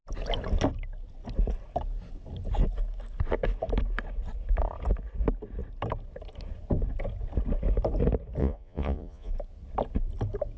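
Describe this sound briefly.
Live red grouper being handled in a plastic tub of water, making irregular knocks and sloshing over a steady low rumble.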